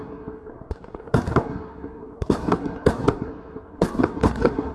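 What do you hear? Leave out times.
Surex Tornado Bomb 49-shot firework cake (SFC15491) firing its shots in steady succession.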